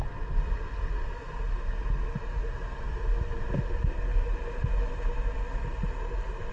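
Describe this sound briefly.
A steady mechanical hum made of several constant tones over a low rumble, with irregular short low thumps scattered through it.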